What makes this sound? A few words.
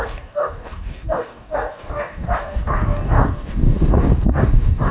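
dog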